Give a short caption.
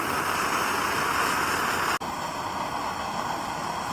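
Coleman 530 pressurized white-gas stove burner running hot under a pot of water, giving a steady hiss.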